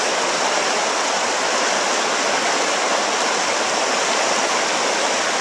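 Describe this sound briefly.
River water rushing through rocky rapids: a steady, unbroken hiss of white water running over stones.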